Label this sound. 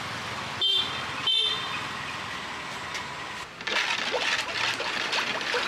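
cooking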